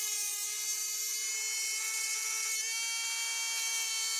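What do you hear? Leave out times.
Dremel rotary tool with a thin cut-off wheel cutting through a perforated sheet-metal utensil holder: a steady high motor whine with a hiss of the disc on the metal, its pitch shifting slightly a few times.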